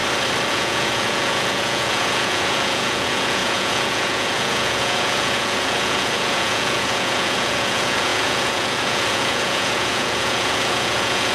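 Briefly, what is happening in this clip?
Portable generator set's engine running steadily and charging, now that its blown main fuse has been replaced.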